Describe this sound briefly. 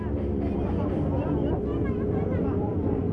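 Engines idling steadily, a low even hum that holds through the whole stretch, with faint voices over it.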